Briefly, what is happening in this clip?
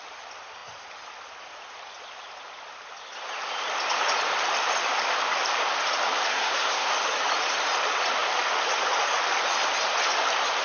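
Nature ambience.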